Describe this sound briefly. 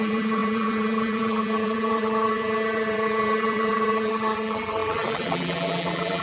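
Hydraulic wood-chip bagging press running, its electric motor and hydraulic pump giving a steady hum and whine whose pitch shifts a few times as the press cycles.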